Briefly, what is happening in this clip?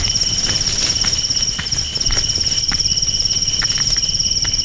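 Crickets chirping steadily in a continuous high trill.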